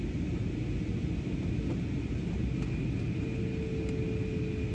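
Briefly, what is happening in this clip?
Steady cabin noise of a jet airliner in flight: the low, even roar of the engines and rushing air heard inside the cabin, with a faint steady whine over it.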